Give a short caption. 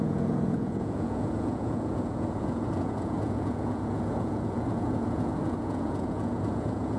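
English Electric V12 diesel engine of a Class 37 locomotive idling steadily and loudly; the engine note shifts a few times.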